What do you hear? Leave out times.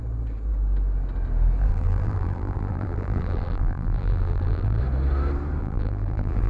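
Car engine and road rumble heard from inside the cabin as the car pulls away from a stop.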